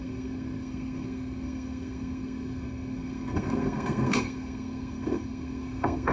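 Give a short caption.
Kitchen dishes knocked and set down on a countertop.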